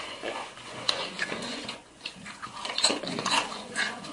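Tortilla chips being bitten and chewed close to the microphone, with irregular crisp crunches.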